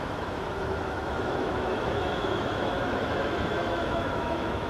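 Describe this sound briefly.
City street traffic.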